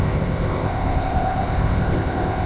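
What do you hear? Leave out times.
Kintetsu 3200 series electric train running, with the whine of its traction motors rising steadily in pitch as it gathers speed.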